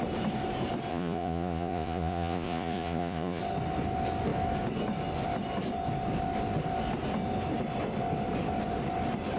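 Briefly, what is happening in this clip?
JR Freight ED76 electric locomotive passing at a level crossing, hauling a long container train, its wheels clattering over the rail joints as the wagons roll by. Over it the crossing's warning bell rings with a steady repeating ding-ding.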